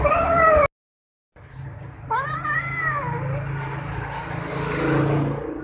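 Tabby stray cat meowing, with one clear, drawn-out meow about two seconds in. The sound drops out briefly near the middle.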